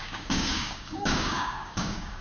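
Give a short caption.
Punches landing on a hanging heavy punching bag: about six solid thuds at an uneven pace, each with a short echoing tail.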